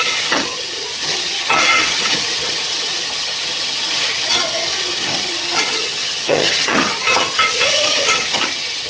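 Chicken pieces sizzling in hot oil in a metal pot as a slotted metal spatula stirs them, with sharp scrapes and clinks of the spatula against the pot, coming thickest near the end.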